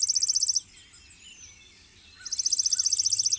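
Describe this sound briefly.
Chipping sparrow.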